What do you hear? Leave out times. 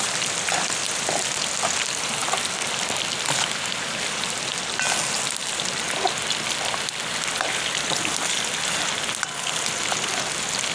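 Food frying in hot oil in a wok: a steady sizzling hiss dotted with small pops and crackles.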